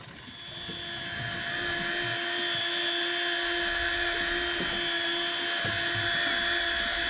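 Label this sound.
electric reel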